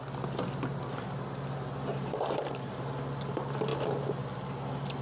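A steady electric motor hum runs throughout, plausibly the tool grinder's motor. A handful of sharp clinks and knocks come in two small clusters, about two and a half and four seconds in, as small metal tools are handled while a worn end mill is hunted out.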